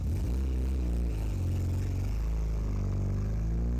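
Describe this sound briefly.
Mazda RX-7 FD3S twin-turbo 13B rotary engine revved in about four quick blips, each rising and falling in pitch. After a short silence the car is heard loud and close as it pulls away, its pitch climbing as it accelerates.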